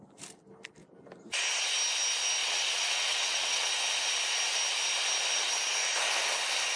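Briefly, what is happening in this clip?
Electric air blower running, forcing a steady rush of air into a brick-lined charcoal forge to bring the coals to flame.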